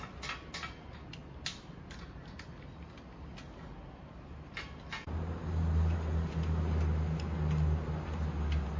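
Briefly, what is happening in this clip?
Light clicks and knocks of metal stand parts and plastic caster wheels being handled and fitted together.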